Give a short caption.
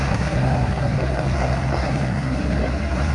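EH-101 Merlin three-engine military helicopter hovering low, its rotor and turbines making a steady, loud thrum with a fast low beat.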